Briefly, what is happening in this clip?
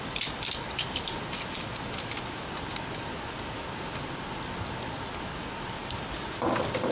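K'nex plastic parts clicking as the chain and gears are handled.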